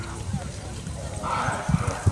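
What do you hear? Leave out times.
A ridden horse's hooves clip-clopping on a gravel path.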